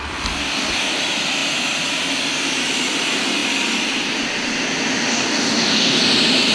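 Eufy RoboVac X8 robot vacuum running with its twin suction turbines on, a steady fan noise as it drives across a hardwood floor vacuuming up pet hair. The noise grows a little louder toward the end.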